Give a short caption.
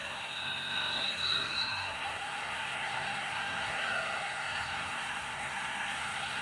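Align T-Rex 550 electric RC helicopter spooling up.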